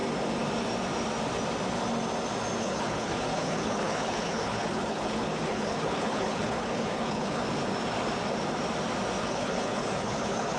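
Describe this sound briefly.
Seaplane's turboprop engines running steadily, heard loud from inside the cabin as the floatplane moves on the water.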